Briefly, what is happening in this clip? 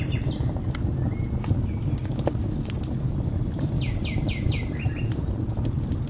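Fire-pit fire crackling over a steady low rumble, with scattered sharp pops.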